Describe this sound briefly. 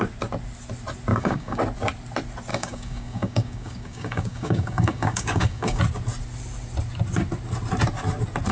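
Plastic dash panels and screws of a Polaris Ranger 1000 UTV being worked loose and pulled off: scattered clicks, taps and knocks.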